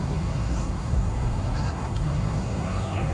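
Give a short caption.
A songbird singing.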